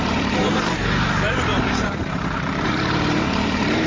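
Moving motor vehicles at road speed: loud, steady engine and road noise, with voices mixed in.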